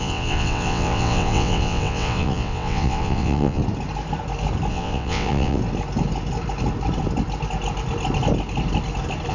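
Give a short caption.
Plymouth 'Cuda's V8 engine running at a low, steady idle as the car creeps past at walking pace.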